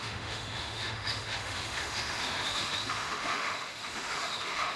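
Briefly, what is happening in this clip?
Shantui crawler bulldozer working, its diesel engine running steadily under a continuous dense clanking and squealing of its steel tracks.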